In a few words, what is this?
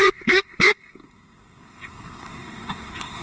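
duck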